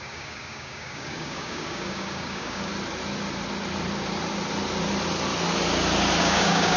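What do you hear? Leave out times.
A pack of go-karts pulling away from a race start and passing.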